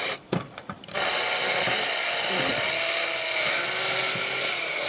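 Cordless drill-driver running steadily, driving a self-tapping screw through a metal window drip sill into the PVC window frame, starting about a second in after two short clicks.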